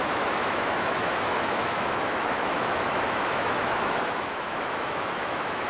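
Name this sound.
river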